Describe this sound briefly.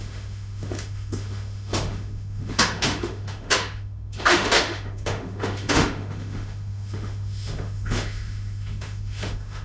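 Scattered clicks, knocks and scrapes from tools and metal being handled on a workbench, over a steady low hum.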